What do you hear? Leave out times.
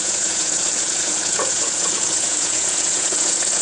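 Beef pieces sizzling steadily in ghee, rendered beef fat and tomato juices in a karahi.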